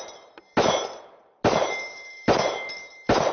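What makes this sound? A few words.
pistol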